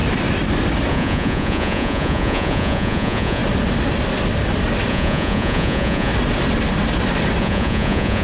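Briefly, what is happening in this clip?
Freight train of covered grain hopper cars rolling past close by: a steady rumble of steel wheels on rail with a clickety-clack of wheels passing over the rail joints.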